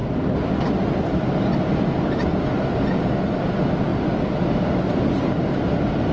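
Steady low rumble of a Mercedes-Benz Atego truck cruising on the highway, heard inside the cab: diesel engine and tyre noise together.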